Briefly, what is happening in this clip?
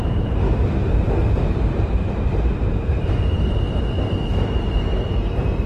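R160 New York City subway train pulling into a station.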